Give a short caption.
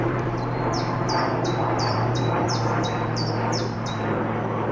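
Helicopter flying over, a steady low drone from its engine and rotors that is a bit noisy.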